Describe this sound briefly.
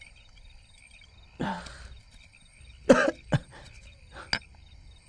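Crickets chirping steadily in a steady, pulsing high trill, with a few soft clicks.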